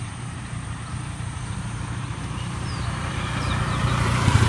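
Low engine rumble of a motor vehicle growing steadily louder as it approaches, loudest near the end.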